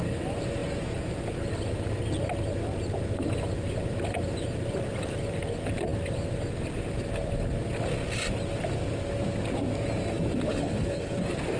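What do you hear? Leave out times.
Fishing boat at sea: a steady low rumble of the hull and water, with occasional sharp knocks on the deck.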